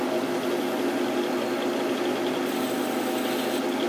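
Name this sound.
lathe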